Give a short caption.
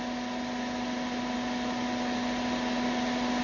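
Portable electric space heater running on heat at just under 900 watts: its fan blows with a steady electrical hum. The sound grows slowly louder.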